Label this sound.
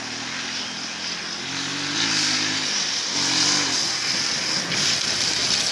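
vehicle engine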